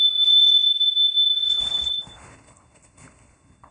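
A handheld single-tone energy chime rings out after being struck with a mallet: one clear high tone that fades away about two seconds in. Faint rustling of hands follows.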